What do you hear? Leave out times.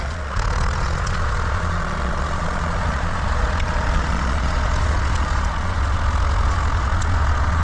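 Enter 654 tractor's diesel engine running steadily under load, with a thin whine above the engine note.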